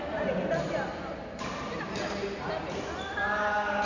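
Voices talking and calling out in an echoing sports hall, with two sharp knocks about a second and a half and two seconds in, typical of racket hits or foot slaps on a badminton court.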